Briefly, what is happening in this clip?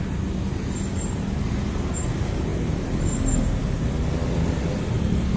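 Motorcycle riding through busy town traffic.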